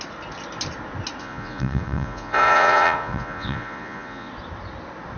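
A woodpecker drumming on the sheet-metal air cleaner housing on the roof of a 1972 Dodge cabover truck: one loud roll about half a second long, midway, with a few faint taps before it.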